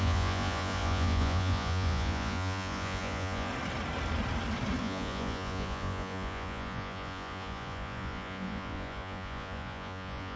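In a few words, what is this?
truck engine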